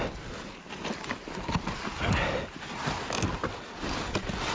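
Irregular crunching, scuffling and thumps as people heave and drag a pit bike through deep snow, with no engine running.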